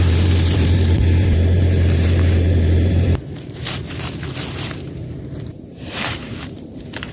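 A steady low hum that cuts off suddenly just under three and a half seconds in, then soft rustling and crinkling of dry leaves and grass as chanterelle mushrooms are picked by hand from the forest floor.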